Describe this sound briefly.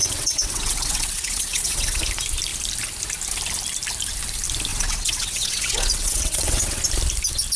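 Goldfinches bathing in a shallow pool of water: many small splashes and flutters, with short high chirps scattered through.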